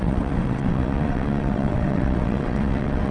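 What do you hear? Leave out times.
Manifest freight train rolling past, a steady low rumble of wheels on rail.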